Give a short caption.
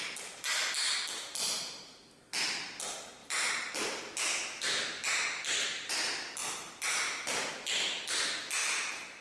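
Tap shoes striking a hard vinyl floor in a dance routine: a long run of sharp, rhythmic taps.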